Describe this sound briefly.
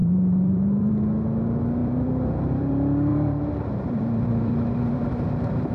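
2017 Corvette Z06's supercharged V8 at speed on a race track.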